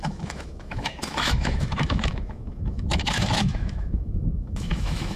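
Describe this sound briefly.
Shotgun firing at a duck.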